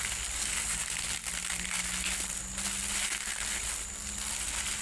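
Crisp fried instant noodles being crushed and crumbled in a gloved hand: a dense run of dry crackling and snapping.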